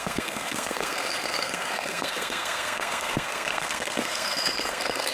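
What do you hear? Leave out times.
Rain falling and dripping, a soft hiss with scattered irregular ticks and taps of drops.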